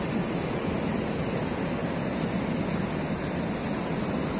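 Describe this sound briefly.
Steady rushing of fast whitewater pouring through an artificial slalom kayak channel, fed by river water that is dammed and diverted into it to make the current strong.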